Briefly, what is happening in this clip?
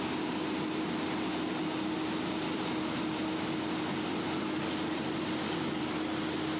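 Diesel engine of a Plasser PBR-400U-RS ballast regulator running steadily, close up, with a constant low hum.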